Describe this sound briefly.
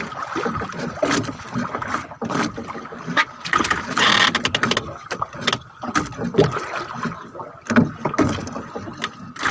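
Fishing handline being hauled in hand over hand in a small boat: irregular swishing and rustling of the line with sharp knocks against the wooden hull, over a faint steady high tone.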